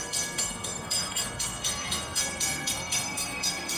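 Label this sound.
crossing bell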